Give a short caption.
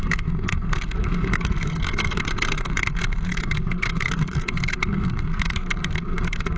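Wheels rolling fast over a rough dirt trail, heard from a handlebar-mounted camera: a continuous rumble with many small rattles and knocks from the bumps.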